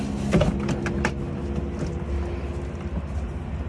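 A boat's engine running as a steady low hum, with two sharp knocks in the first second and a half.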